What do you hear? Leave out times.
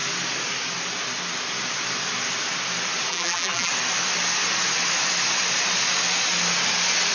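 Water running steadily from a newly fitted bath mixer into a bathtub, a continuous hiss. It is turned on to test the new mixer and drain pipework for leaks.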